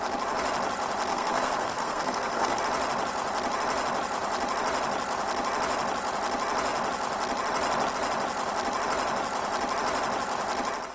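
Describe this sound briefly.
Film projector running.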